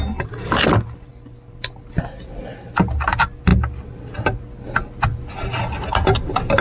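Light clicks and rattles of hand tools and the cut old starter rope being worked out of a snowmobile's aluminium recoil starter housing, with a louder click right at the start.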